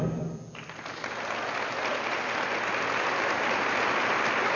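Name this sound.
applause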